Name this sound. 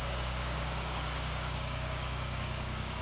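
tractor engine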